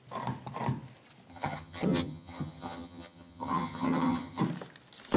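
A dog gnawing and chewing on a big raw soup bone, in irregular bouts, with a few sharp knocks as the bone strikes the board beneath; the loudest knock comes near the end.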